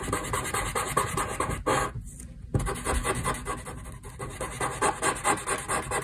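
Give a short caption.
Felt-tip marker scratching over paper in quick back-and-forth strokes as an area is coloured in.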